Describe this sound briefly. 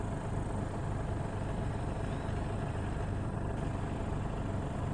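John Deere 7250R tractor's diesel engine running steadily under load, along with the working drive of a Claas Rollant 375 RC round baler baling hay.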